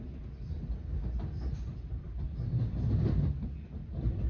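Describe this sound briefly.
Running noise heard inside a moving NJ Transit commuter train car: a steady rumble of wheels on rails with occasional clicks.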